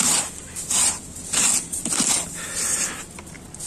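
A bare hand pushing and scooping fresh snow on a window ledge: a handful of short, soft crunching scrapes.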